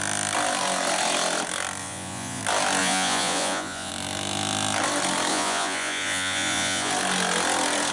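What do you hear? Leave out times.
A machine's engine running.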